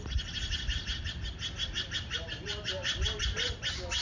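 A bird singing a fast trill of short, high, evenly spaced notes, about six a second, growing louder toward the end.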